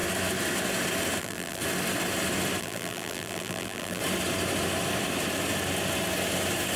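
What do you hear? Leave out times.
Kubota DC-70 rice combine harvester running steadily under its diesel engine, an even, unbroken engine drone.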